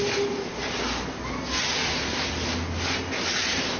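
Hands rubbing and squeezing damp whole-wheat flour against a wooden bowl, working water in for kesra flatbread dough: repeated soft gritty rustling strokes at an uneven pace.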